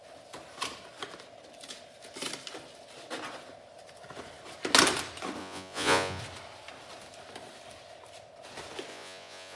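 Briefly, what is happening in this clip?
A cardboard shipping box being opened by hand: small clicks and rustles of cardboard and tape being worked.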